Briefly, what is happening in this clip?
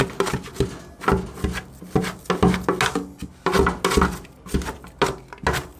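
A utensil stirring in a mixing bowl, knocking lightly and irregularly against its sides.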